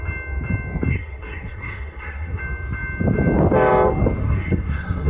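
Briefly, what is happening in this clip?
Amtrak passenger train with Superliner cars.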